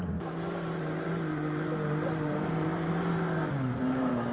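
Suzuki Jimny 4x4 engine running at steady revs while climbing a dirt track, the revs easing off near the end.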